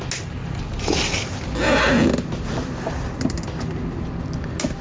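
Nylon zip ties being pulled tight with a ratcheting zip, the loudest rasp about two seconds in, and sharp clicks of side cutters snipping off the tie tails.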